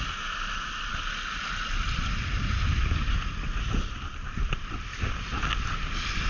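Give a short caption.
Small waves washing onto a sandy beach, a steady surf hiss.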